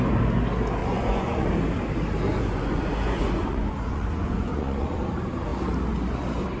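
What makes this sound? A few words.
traffic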